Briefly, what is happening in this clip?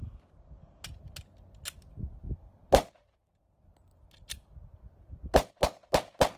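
Polymer80 PF940C-framed semi-automatic pistol being fired.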